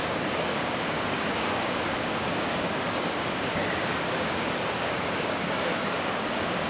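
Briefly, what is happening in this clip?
Whitewater rapids of a slalom course rushing steadily, an even, unbroken noise of churning water.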